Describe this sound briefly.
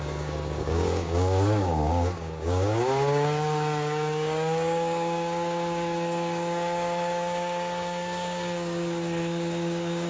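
Gas-powered handheld earth auger running as it bores a post hole in the ground.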